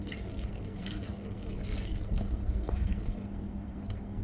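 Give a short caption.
Lime juice trickling and dripping from a plastic bottle into a stainless steel Thermomix bowl, faint and uneven.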